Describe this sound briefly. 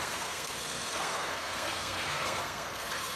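Fire dismantling machine for stripping capacitors and components from circuit boards, running steadily with scattered sharp clicks and rattles.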